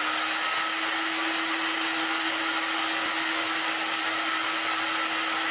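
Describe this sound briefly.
Heat gun switched on with a click.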